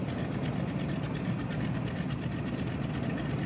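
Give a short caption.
Ford Trimotor's three radial engines idling with a steady, even pulse.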